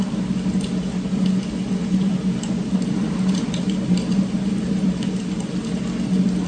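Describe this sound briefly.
Steady, even low hum from an ambient background track, with faint scattered ticks over it.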